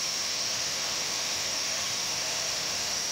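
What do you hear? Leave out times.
Home-built band sawmill running steadily, its blade sawing lengthwise through a large mahogany log: a continuous loud noise with a high-pitched whine over a low hum.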